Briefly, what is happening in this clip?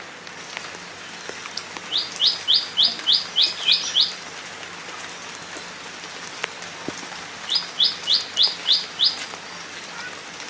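Light rain falling steadily on leaves and standing water, a constant hiss.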